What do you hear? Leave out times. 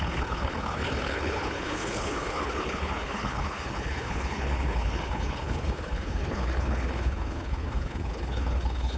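Truck engines running in a low, steady rumble while a reversing alarm beeps in a row of short, evenly spaced high tones.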